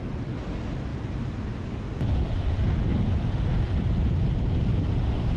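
Mountain stream water running, a steady rushing noise with wind buffeting the microphone; the water grows louder after a faint click about one and a half seconds in.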